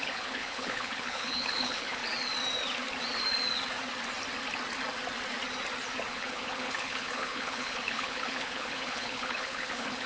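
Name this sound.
ambience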